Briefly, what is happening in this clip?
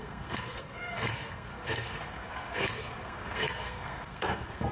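Knife chopping salad vegetables on a cutting board.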